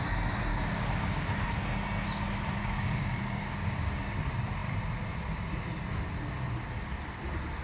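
A large vehicle running with a steady low hum that slowly grows quieter.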